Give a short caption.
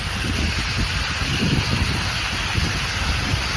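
Electric power trowel with a 400 mm float disc running over fresh concrete, smoothing the road surface: a steady, even noise of the motor and the disc sweeping the wet slab.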